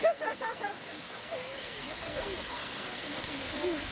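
Waterfall pouring steadily onto rocks, making an even rushing noise throughout. A loud burst of voice comes just after the start, and quieter voices carry on under the water.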